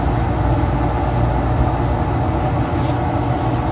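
Steady low hum and hiss of a kitchen, with a faint scrape about three seconds in from a wooden spoon stirring dry granulated sugar in an aluminium pot, the sugar heating for caramel and not yet melted.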